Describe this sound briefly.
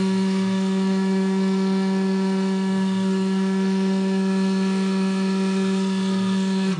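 Electric motor of a homemade two-motor belt grinder running under power.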